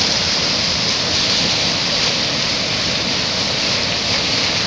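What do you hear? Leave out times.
River in flood pouring over a mill dam and churning through whitewater rapids below it: a loud, steady rush of water.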